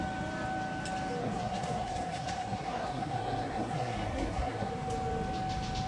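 Diesel locomotive at the head of a passenger train, running with a steady low rumble as it approaches slowly, with scattered clicks and a steady high-pitched tone throughout.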